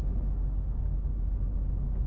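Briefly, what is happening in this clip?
Inside a DAF truck cab at cruising speed: the diesel engine's steady drone mixed with tyre and road noise.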